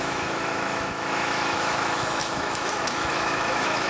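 A small engine running steadily in the background, a continuous drone with no change in pitch.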